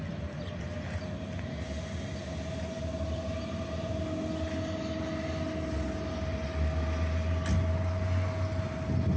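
Approaching locomotive-hauled electric passenger train with a steady whine that holds one pitch throughout. A low rumble builds over the last few seconds, and heavy wheel thumps come near the end as it draws closer.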